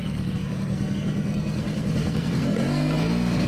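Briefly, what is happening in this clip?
A Yamaha motorbike's engine running as it is ridden.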